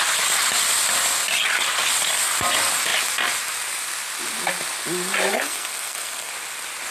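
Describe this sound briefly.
Red chili paste frying in hot oil in a wok, a steady sizzle.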